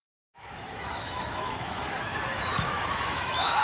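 Indoor volleyball game sounds in a large hall: players and spectators calling out and talking, with the thump of balls being hit and bouncing. The sound starts suddenly about half a second in, after silence.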